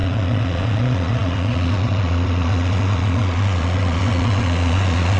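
John Deere tractor engine running at a steady speed with a constant low hum, working under load while chopping hay.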